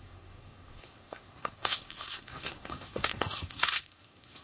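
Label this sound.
rustling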